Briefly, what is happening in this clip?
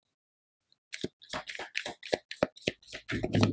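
A tarot deck being shuffled by hand: quick runs of cards flicking against each other in about five bursts with short pauses between.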